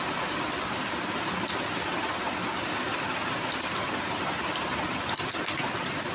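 Eating by hand: wet squishing of fingers mixing rice and curry, and chewing, with a quick run of sharp clicks a little before the end, over a steady hiss.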